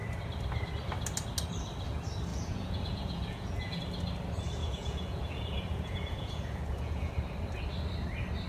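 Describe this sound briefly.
Small birds chirping and twittering repeatedly over a steady low background rumble, with a few sharp clicks scattered through.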